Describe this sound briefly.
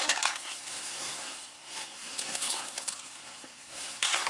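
Irregular clattering and knocking of hard plastic and metal scrap-appliance parts being handled, pulled apart and dropped during dismantling.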